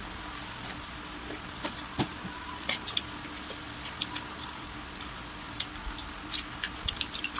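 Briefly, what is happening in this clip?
Close-up mukbang eating sounds from fried chicken: chewing with many small, irregular crunches and wet clicks, and the chicken being pulled apart and handled. A faint steady hum sits underneath.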